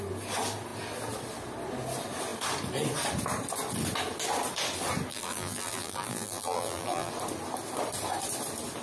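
Two dogs play-fighting at close quarters: short dog vocalizations among scuffling and sharp irregular clicks, busier from about two and a half seconds in.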